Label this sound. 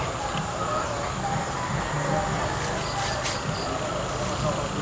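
fowl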